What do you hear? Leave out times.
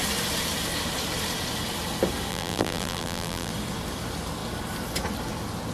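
Hot stir-fried green beans sizzling steadily in a wok as a spatula pushes them out onto a plate, with a few light clicks of the spatula against the pan.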